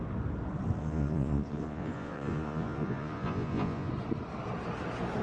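Train running past on electrified track: a steady rumble of wheels on rail, with a few sharp clanks about three seconds in.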